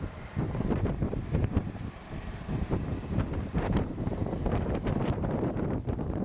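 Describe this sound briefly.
Strong wind buffeting the camera's microphone, a loud low rumble that rises and falls unevenly with the gusts.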